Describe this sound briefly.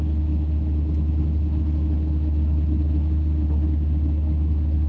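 Caterpillar 307C excavator's diesel engine running steadily as the machine digs, a constant low rumble.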